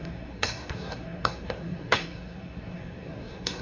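A kitchen utensil knocking and clinking against a pot while mashed potato is being made: about six sharp knocks at irregular spacing, over a steady low hum.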